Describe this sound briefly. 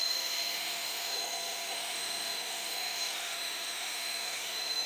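AOETREE 20-volt cordless electric leaf blower running steadily at full speed, a high whine over rushing air, blowing gravel and leaf debris off an outdoor mat.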